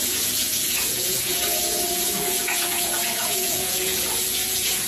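Kitchen faucet running into a deep sink as hands are washed under the stream: a steady rush of water with small splashes.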